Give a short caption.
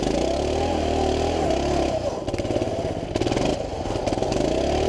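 Coleman CT200U mini bike's single-cylinder four-stroke engine running under throttle while being ridden.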